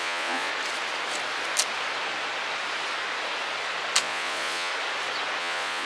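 Steady outdoor background hiss, broken by two brief sharp ticks about one and a half and four seconds in.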